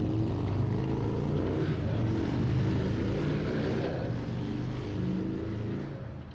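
A motor vehicle passing: a low engine drone with tyre and road noise that builds and then fades away over the last two seconds.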